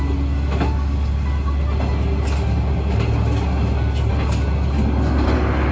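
KiHa 120 diesel railcar running along the line, a steady low drone with scattered short clicks.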